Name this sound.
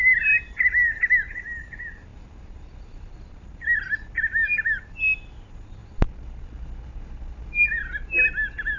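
bird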